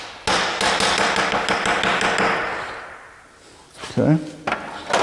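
A hammer tapping a steel workpiece down onto the parallels in a milling vise: a quick run of about a dozen light knocks, roughly six a second, fading away. The tapping seats the work so the vise pulls it down flat and the parallels are tight.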